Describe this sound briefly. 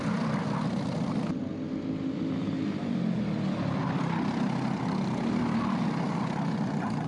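Go-kart engines running hard as karts race past on the track, the sound swelling and easing as the pack goes by.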